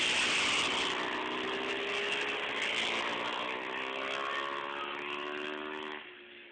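Ice speedway motorcycles racing around the track, their single-cylinder 500 cc engines running at high revs with several engine notes overlapping and slowly rising in pitch. The sound drops off sharply about six seconds in, leaving a fainter engine note.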